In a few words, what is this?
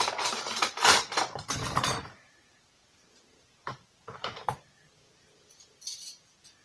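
dishwasher dishes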